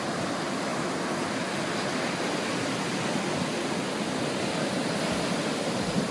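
Ocean surf breaking and washing up a sandy beach: a steady, even rush.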